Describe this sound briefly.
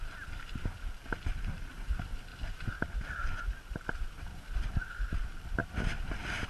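Mountain bike riding down a rough dirt trail: wind rumbling on the camera's microphone, with frequent clattering knocks from the bike over the ground and a steady high whine underneath.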